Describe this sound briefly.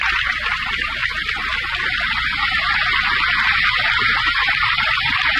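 A large audience applauding steadily: dense, even clapping, heard through old, narrow-band broadcast audio.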